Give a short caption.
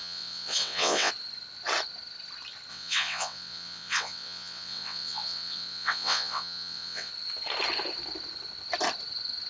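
Crickets trilling steadily as a continuous high chirring, with a dozen scattered short knocks and rustles over it.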